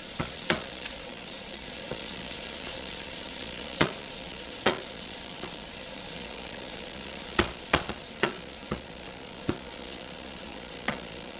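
Ground beef sizzling in a frying pan while a plastic meat chopper mashes and breaks it up, the tool knocking sharply against the pan bottom about ten times at irregular intervals.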